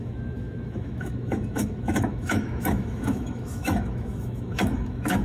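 Car wheel clunking: about ten sharp, irregularly spaced knocks starting about a second in. The wheel is fitted with the wrong lug nuts, installed backwards.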